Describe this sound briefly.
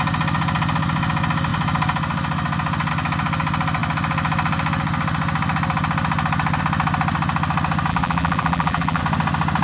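Single-cylinder diesel engine of a 12–22 hp walking tractor (power tiller) running steadily with a fast, even beat, under load while it drives a rotary tiller through the soil.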